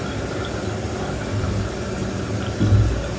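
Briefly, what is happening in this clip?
Water running into a filled bathtub, with sloshing as sneaker-clad feet step and stir in the water.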